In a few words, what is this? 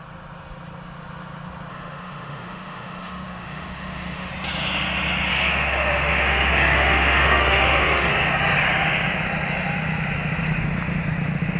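truck engine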